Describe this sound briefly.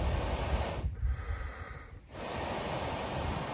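A person breathing heavily close to the microphone.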